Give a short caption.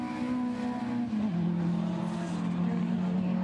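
Racing car engines running hard as cars go through a corner. The main engine note holds steady.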